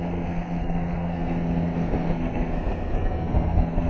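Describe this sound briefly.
Motor scooter engine running at a steady cruising speed on the open road, its drone holding a nearly level pitch, with wind rumbling on the microphone.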